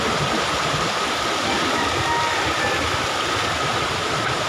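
Shallow river rushing over rocks: a steady, even rush of flowing water.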